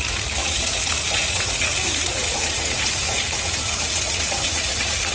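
Water pouring steadily from a giant tap-shaped fountain into its basin, with faint voices of people in the background.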